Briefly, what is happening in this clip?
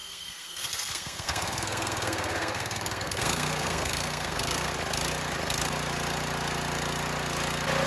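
Drill whining as it spins the flywheel of a pressure washer's small OHV engine.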